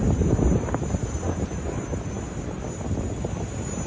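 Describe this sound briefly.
Jet engines of a low-flying Airbus A380 airliner passing by, a loud steady rush of engine noise.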